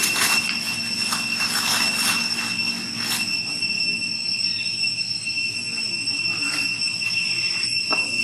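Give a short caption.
Dry leaf litter rustling and crackling as macaques shift about and handle twigs.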